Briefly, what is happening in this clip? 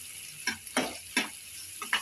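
Onions sizzling in oil in a kadhai while a khadika, a metal spatula, stirs them, scraping and knocking against the pan in irregular strokes over a steady frying hiss.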